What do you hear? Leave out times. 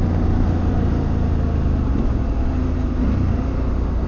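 Suzuki V-Strom DL650's V-twin engine running on the road.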